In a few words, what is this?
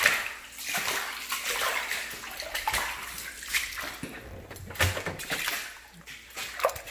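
water splashing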